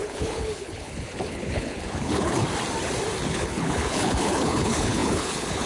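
Small sea waves surging against a stone seawall and washing over its steps, a rushing, splashing wash that swells louder in the second half. Wind buffets the microphone underneath.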